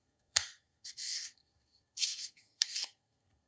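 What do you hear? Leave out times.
Hands working a plastic sleeve off a Sirui ET2204 carbon-fibre tripod leg tube.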